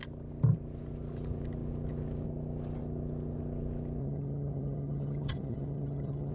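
An engine running steadily at an even pitch, a constant hum, with a sharp click just after the start and another about five and a half seconds in, and a short low bump of handling noise.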